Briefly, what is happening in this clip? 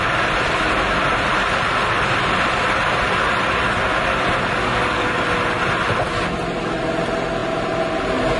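Ford Mustang Shelby GT500's supercharged V8 exhaust on the move, heard through a microphone in the trunk: the engine note rises and falls several times as the car pulls and eases off.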